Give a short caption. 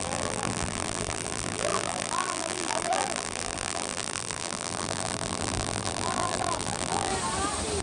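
Small waterfall pouring onto rock in a steady rush.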